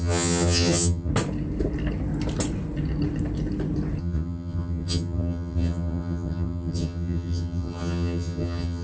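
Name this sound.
eating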